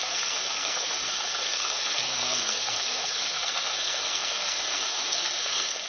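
Steady rushing, bubbling water from a pond aerator churning the surface. It cuts off abruptly near the end.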